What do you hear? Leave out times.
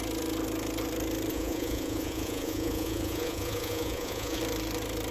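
Wood lathe fitted with a Sorby RS-3000 ornamental turning device.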